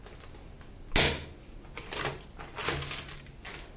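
A single loud clack about a second in, followed by quieter knocks and rustling: something with legs being set down and handled, clacking loudly.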